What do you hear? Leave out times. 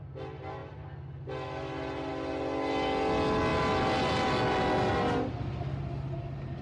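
Union Pacific GE AC44CW locomotive's Nathan K5HL five-chime air horn blowing for a grade crossing.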